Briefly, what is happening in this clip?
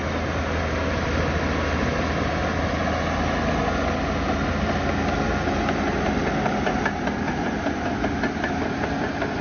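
Bulldozer's heavy diesel engine running steadily under load, its pitch slowly rising and falling as it works.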